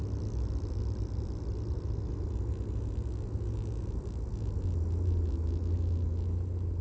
railway line, Staten Island
footsteps in reeds and ice, then crackling power lines